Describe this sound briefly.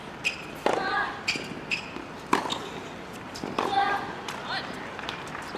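Tennis rally.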